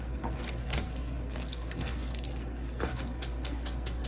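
Wooden spoon stirring chicken pieces through a thick cream sauce in a pan: soft wet squelching, with light knocks about a second in and again about three seconds in.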